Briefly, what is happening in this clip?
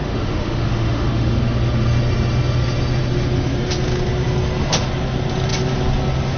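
Bus engine drone and road noise heard from inside the moving coach's cabin.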